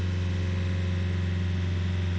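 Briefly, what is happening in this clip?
Rayco RG50 stump grinder's engine running with a deep, steady, unchanging drone while its cutter wheel grinds out surface roots.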